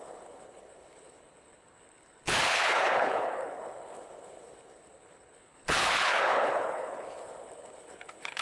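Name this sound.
rifle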